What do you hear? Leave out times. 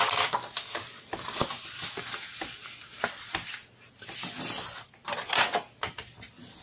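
Paper and card being handled and pressed together on a table, with irregular rustling, scraping and light taps.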